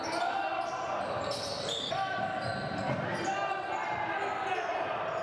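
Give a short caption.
Live sound of a basketball game in a gym: many voices from spectators and players, with a basketball bouncing on the hardwood court, echoing in the hall.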